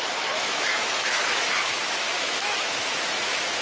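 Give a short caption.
Steady rush of falling water, loud and unbroken, with faint voices in the background.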